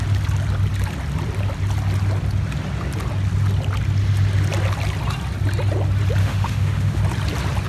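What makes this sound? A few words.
motorboat engine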